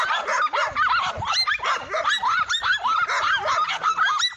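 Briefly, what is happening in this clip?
Several dogs barking without a break, their high-pitched barks overlapping.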